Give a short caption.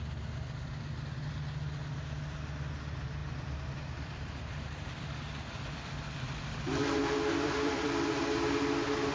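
Union Pacific Big Boy 4014 steam locomotive blowing its chime whistle in long blasts as it approaches.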